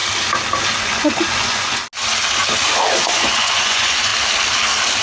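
Duck pieces sizzling in oil and spice paste in a pot while a wooden spatula stirs them, with a few light clicks early on and a momentary gap about two seconds in. The meat is being fried down in the masala before any water is added.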